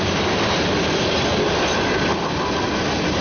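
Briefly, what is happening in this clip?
Freight cars of a long mixed freight train rolling through a level crossing: a steady, loud rumble and clatter of steel wheels on the rails.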